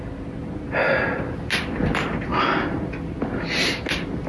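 A man breathing hard through a set of light dumbbell lifts, with a few sharp cracking clicks that he wonders might be his muscles. A heavier exhale comes near the end.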